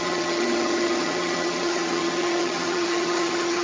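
Steady electrical hum, a single held tone with fainter overtones, over a low even hiss.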